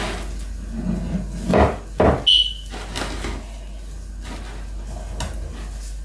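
Bread dough being mixed by hand and with a wooden spoon in a glass bowl: soft squelching and scraping, with three sharp knocks a little over one and a half seconds in, the last one with a brief high ringing tone.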